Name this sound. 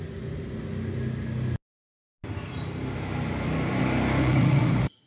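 chime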